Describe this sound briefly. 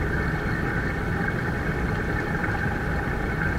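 Waterfall pouring steadily into a koi pond: a continuous, unchanging rush of falling and splashing water.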